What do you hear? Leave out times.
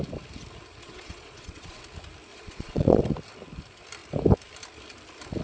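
Riding noise from a bicycle on a paved path, picked up by a handheld phone microphone: irregular wind buffets and handling knocks.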